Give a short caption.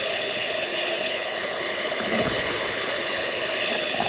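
Electric mixer running steadily at one speed, its beaters whipping a milk mixture.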